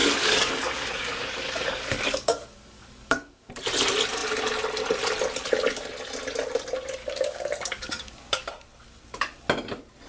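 Tea poured in a stream from a stainless steel saucepan into plastic pitchers: one pour, a short pause about two and a half seconds in, then a second, longer pour that tapers off near the end.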